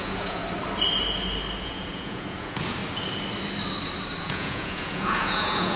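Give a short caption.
Basketball shoes squeaking on an indoor court, several short high squeaks coming and going, over the shuffle of players' feet and a few thuds of the ball, echoing in a large hall.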